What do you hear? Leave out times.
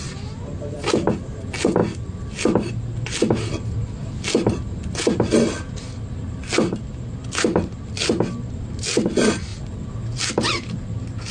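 A kitchen knife chopping spring onions on a thick round wooden chopping board.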